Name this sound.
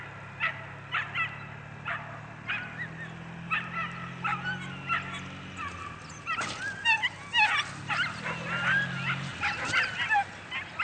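dog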